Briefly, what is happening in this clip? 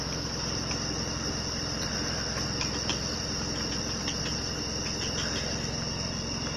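A steady, high-pitched chorus of insects chirring.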